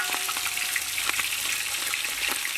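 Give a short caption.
Goat meat pieces sizzling steadily as they fry in hot oil in a wide metal pan.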